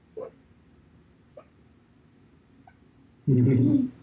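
A quiet room with a few faint short sounds, then a loud burst of laughter near the end.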